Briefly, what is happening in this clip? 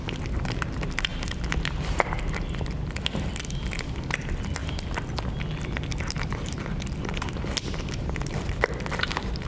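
Kittens eating soft mashed food from plates, lapping and chewing: a continuous run of small, irregular clicks and smacks.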